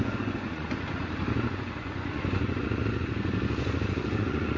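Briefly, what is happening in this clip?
Triumph Scrambler 1200 XC's 1200 cc parallel-twin engine under way on a ride, its pitch rising as it accelerates, stepping down at gear changes and falling as it eases off.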